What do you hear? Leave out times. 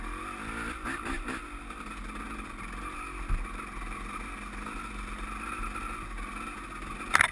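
KTM dirt bike engine running on a trail ride, the throttle rising and easing as the bike moves along.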